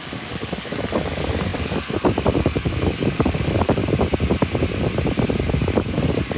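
Lasko 18-inch Cyclone pedestal fan running, an uneven rush of moving air that grows louder about one and a half seconds in.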